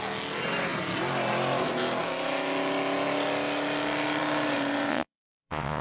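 Classic muscle car engine driving past and away under throttle, its pitch rising and falling and then holding steady. The sound cuts out abruptly for a moment near the end, and another car's engine and road noise follow.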